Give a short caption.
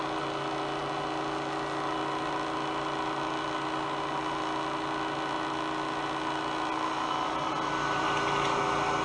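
Professional cotton candy machine running, its spinning head giving a steady electric motor hum.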